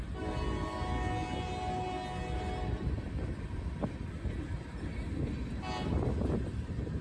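Freight train locomotive horn sounding a long chord for about two and a half seconds, then a short blast near the end. Under it, the freight cars rumble and clatter steadily over the rails.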